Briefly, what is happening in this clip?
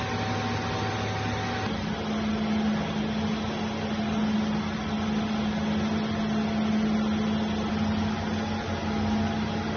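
Electric motors of a stainless-steel 1000-litre homogenizer mixer running with a steady hum and held tones.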